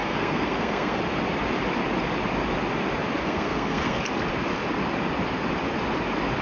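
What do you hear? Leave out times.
Steady rush of a shallow river running over stones.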